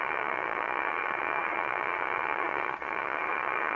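Shortwave static from an Icom IC-R8500 communications receiver in lower-sideband mode: a steady hiss held within the narrow voice passband, with no station audible, as the receiver is tuned up toward 4 MHz. The hiss drops out briefly about two and a half seconds in.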